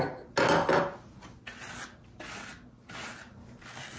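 A Tangle Teezer plastic detangling hairbrush drawn through long hair in repeated soft rasping strokes, about one to two a second. Two loud handling sounds of the packaging and brush being set down come in the first second.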